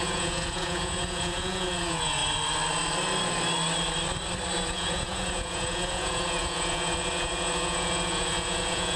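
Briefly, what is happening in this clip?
DJI Phantom 3 quadcopter's motors and propellers running with a steady buzzing whine made of several tones together.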